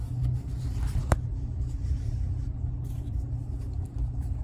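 Light rustling and handling of a cellophane gift bag and craft items, with one sharp click about a second in, over a low steady hum.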